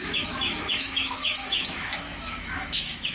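A small bird chirping rapidly: short high chirps on two alternating notes, several a second, pausing a little past one and a half seconds in and starting again near the end.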